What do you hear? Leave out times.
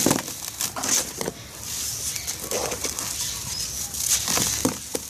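Hands crushing and crumbling dry gray powdery chunks: a run of irregular crunches and crumbles with a soft hiss of falling powder between them.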